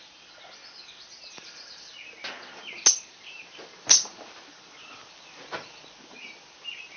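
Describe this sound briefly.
Many short, high squeaks and chirps from small animals, scattered and irregular, with a few sharp knocks.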